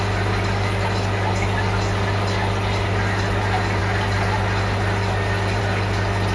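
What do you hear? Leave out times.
Aquarium pump humming steadily, with water trickling and bubbling through the tank equipment.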